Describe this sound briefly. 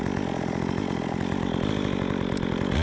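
Two-stroke chainsaw running in a palm-pruning cut.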